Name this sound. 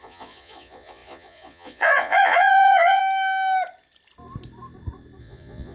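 rooster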